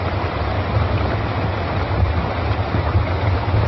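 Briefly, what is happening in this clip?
Floodwater flowing fast across a washed-out paved road: a steady rush of moving water with a low rumble underneath.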